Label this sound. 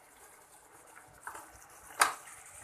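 spoon on pan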